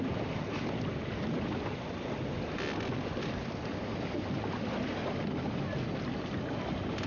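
Steady wind buffeting the microphone over choppy water around a small boat, with a few faint clicks about two and a half seconds in and again near the end.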